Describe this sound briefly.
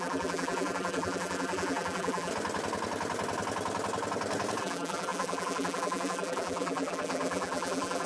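Small rope-start engine of a homemade tractor running steadily while the tractor is driven, with a rapid, even chugging.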